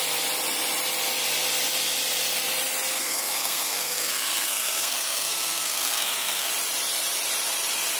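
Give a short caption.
Buildskill electric angle grinder with a sanding disc running steadily, its motor whining as the disc sands a piece of carved wood.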